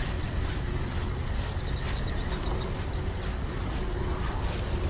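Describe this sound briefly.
A small fishing boat's motor running steadily while the boat moves.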